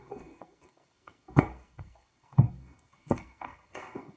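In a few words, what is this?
voice and toys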